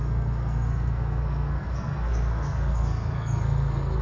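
A motor vehicle's engine running with a low, steady rumble, with faint bird chirps above it.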